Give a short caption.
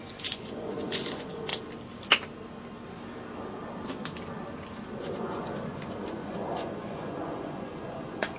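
A plastic spice-rub bottle being opened and handled.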